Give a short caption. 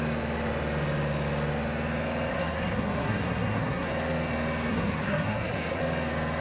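Compact farm tractor's diesel engine running steadily at an even speed while hauling a loaded rice trailer through a flooded paddy.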